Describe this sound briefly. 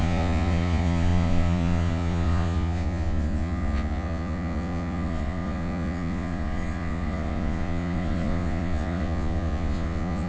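Kubota L3400 tractor's diesel engine running.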